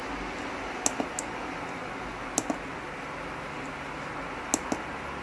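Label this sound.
push button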